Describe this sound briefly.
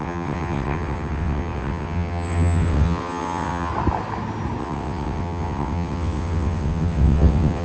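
City street traffic: several cars pass close by one after another, over the steady running of a transit bus at the intersection across the road.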